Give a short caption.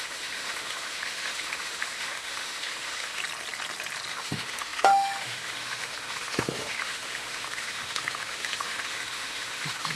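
Dried milkfish (daing na bangus) frying in hot oil in a pan: a steady, dense crackle and sizzle.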